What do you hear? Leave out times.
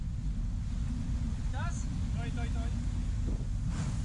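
Strong wind buffeting the microphone over the rush of rough sea aboard a sailing yacht in heavy weather.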